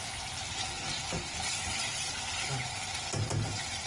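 Chunks of beef sizzling in hot olive oil in a stainless steel pot while being stirred with a plastic spatula, with two sharp knocks against the pot about three and a half seconds in.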